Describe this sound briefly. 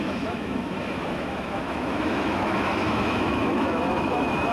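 A Fairchild Republic A-10 Thunderbolt II's twin General Electric TF34 turbofans whining in flight over a rushing jet noise.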